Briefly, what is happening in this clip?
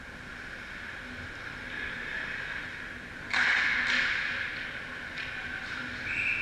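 Indoor ice-rink ambience during a hockey game.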